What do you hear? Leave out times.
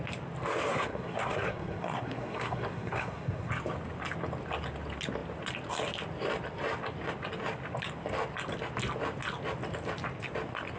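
Close-miked eating of chicken korma and rice by hand: wet chewing and lip-smacking.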